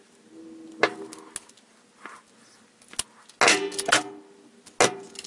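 Sharp metallic clicks and clinks of small hand tools and insulated spade connectors being handled on a wooden table, about five strikes, several with a short ring, the loudest two close together about three and a half seconds in.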